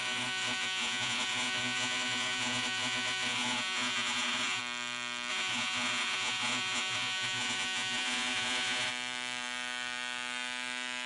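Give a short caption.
A David Owen Mate 2cc model diesel engine running steadily at one even pitch, its propeller turning.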